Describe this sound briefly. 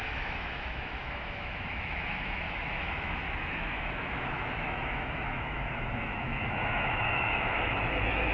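Antonov An-124 Ruslan's four D-18T turbofan engines on landing approach overhead: a steady deep jet rumble that grows louder.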